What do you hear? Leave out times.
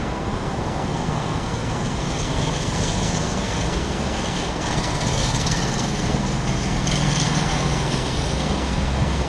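Steady city traffic noise, a continuous wash of road vehicles.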